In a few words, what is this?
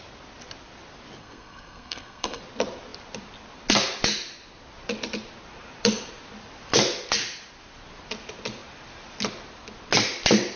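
hand tools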